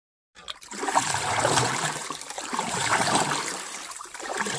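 Rushing, splashing water that swells and fades three times, starting about half a second in.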